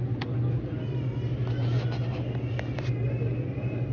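Steady low hum of supermarket background noise, with faint voices wavering above it and a few light clicks.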